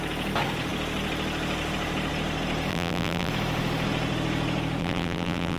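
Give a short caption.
John Deere 1025R compact tractor's three-cylinder diesel engine running steadily, with a few sharp clicks along the way.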